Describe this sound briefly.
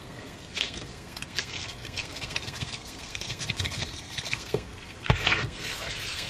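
Plastic-gloved hands rubbing and patting seasoning into the skin of a raw whole chicken on a metal sheet pan: soft, irregular rubbing and squishing with light pats.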